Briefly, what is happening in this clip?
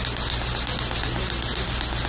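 Sandpaper rubbed by hand over a carved Japanese red oak (akagashi) shift knob: fast, dense scratching strokes while the wood is sanded smooth.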